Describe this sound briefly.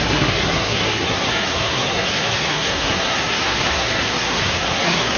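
Small forest waterfall cascades pouring into a pool.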